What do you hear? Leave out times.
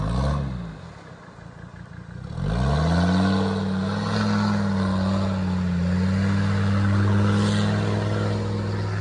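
Off-road vehicle engines revving hard while driving through deep water.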